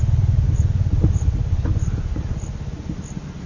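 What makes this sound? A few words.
insect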